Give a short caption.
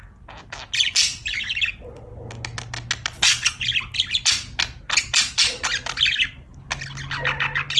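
Budgerigar warbling: a long, rambling run of chatter mixed with sharp clicks and high chirps, broken by a few short pauses.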